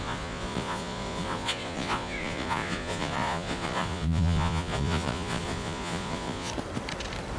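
A horse's hooves cantering on a sand arena surface, a run of soft, irregular thuds and clicks. There is a brief low rumble about four seconds in.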